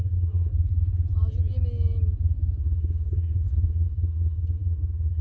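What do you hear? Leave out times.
Performance soundtrack of a deep, steady rumbling drone.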